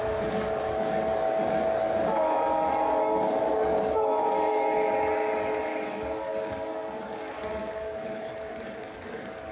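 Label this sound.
model train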